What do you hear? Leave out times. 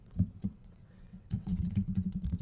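Typing on a computer keyboard: quick irregular runs of key clicks broken by short pauses.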